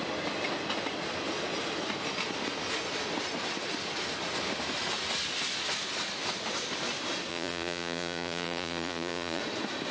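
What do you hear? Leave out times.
Freight cars of a mixed freight train rolling past: a steady rumble of wheels on rail with a continuous clickety-clack.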